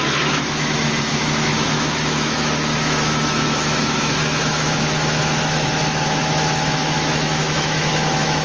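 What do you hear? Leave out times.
Car engine running while driving, its pitch stepping up and down as it goes.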